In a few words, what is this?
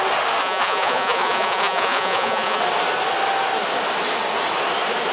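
stadium crowd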